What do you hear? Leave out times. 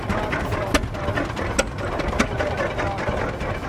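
An engine running steadily, with scattered sharp clicks.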